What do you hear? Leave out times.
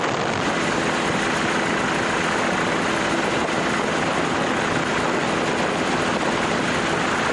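Helicopter in flight: steady engine and rotor noise.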